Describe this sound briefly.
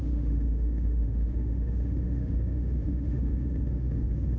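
An ATV's engine running steadily while riding.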